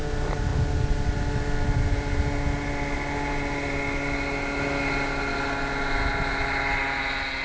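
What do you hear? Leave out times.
Radio-control model airplane's motor buzzing steadily in flight.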